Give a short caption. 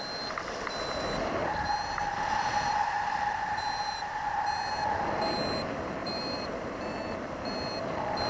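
Paragliding variometer beeping.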